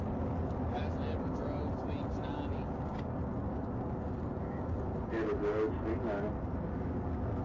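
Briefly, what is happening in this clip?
Steady cabin noise of a police patrol car driven at about 90 to 100 mph: engine drone with tire and wind noise.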